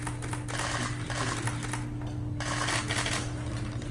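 Camera shutters firing in rapid bursts, a clatter of clicks in runs of about a second with short pauses between, over a steady low room hum.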